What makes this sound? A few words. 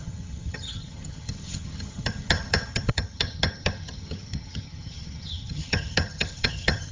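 knife chopping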